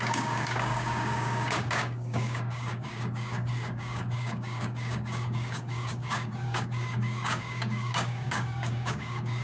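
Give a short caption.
HP DeskJet Plus Ink Advantage 6475 inkjet printer printing a page.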